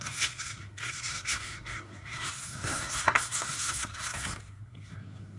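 Paper rustling and rubbing as the pages of an instruction booklet are handled and turned, with a sharper flick about three seconds in.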